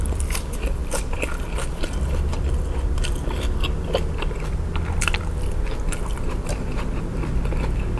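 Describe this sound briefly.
Close-miked eating sounds: biting and chewing fresh leafy greens and food with a light crunch, with many small mouth clicks and a few sharper taps.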